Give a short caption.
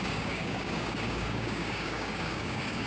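Wind buffeting the microphone over choppy open water, with waves slapping around the boat and a steady low hum underneath.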